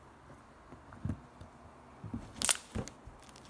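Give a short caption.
Blue crunchy slime being squeezed and kneaded by hand, crackling and popping.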